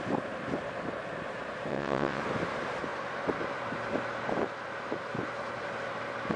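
A car driving at speed, heard from inside: steady road and wind noise with a held hum, broken by many short, irregular thumps of wind on the microphone.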